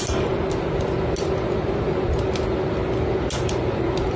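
A few faint, sharp clicks of metal as a strip of staples is fitted into a REXBETI heavy-duty staple gun's pulled-out magazine, two of them close together about three and a half seconds in, over a low steady hum.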